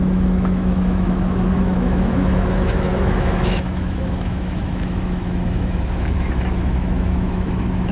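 A car engine idling: a steady, even hum over a low rumble, with no change in pitch.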